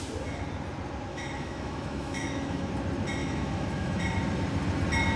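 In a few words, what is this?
passenger train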